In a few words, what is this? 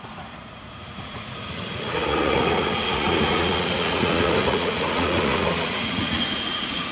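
train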